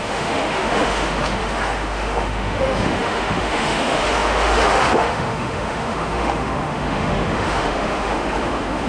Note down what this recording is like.
Presquîle du Croisic, Loire Atlantique, Plage des Sables Menus, Minuit, Marée montante, Feu de camp dans une cric (à gauche)